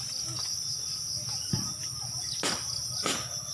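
Steady high-pitched insect drone from the surrounding forest, with three sharp knocks about half a second apart in the second half, and a dull thud about one and a half seconds in.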